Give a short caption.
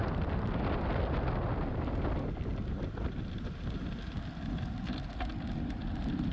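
Wind rushing over a bike-mounted camera's microphone while a road bike races at about 25 mph.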